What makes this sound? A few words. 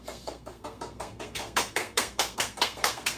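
tapping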